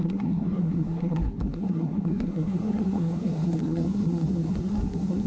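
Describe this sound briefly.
Riding noise from a mountain bike in motion: steady wind rumble on the camera microphone and the tyres running over pavement, with scattered small clicks and rattles over bumps.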